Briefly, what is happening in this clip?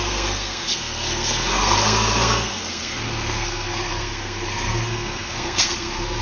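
Backhoe loader's diesel engine running, its low drone rising and falling with the load as it digs, with a few sharp knocks scattered through.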